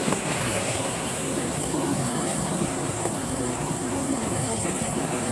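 Muddy floodwater rushing past in a fast, turbulent flash flood, a steady unbroken rush of water noise.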